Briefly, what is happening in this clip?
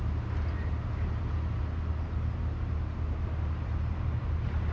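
Steady low outdoor rumble.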